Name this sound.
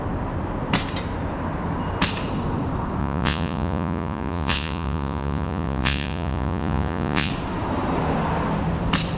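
street traffic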